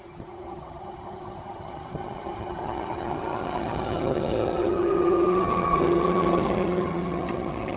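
Deutsche Bahn class 646 (Stadler GTW 2/6) diesel multiple unit pulling into the platform: its engine and running gear grow louder as it approaches and passes close by, loudest about five seconds in. In the second half a whine falls in pitch as the train slows.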